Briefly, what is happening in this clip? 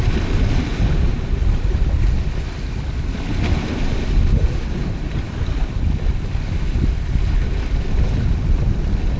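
Wind buffeting the microphone in a steady low rumble, over sea waves washing and splashing against breakwater rocks.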